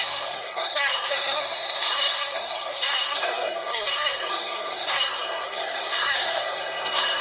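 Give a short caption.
O-gauge model steam locomotive running on a layout, its sound system giving a steady rushing train noise.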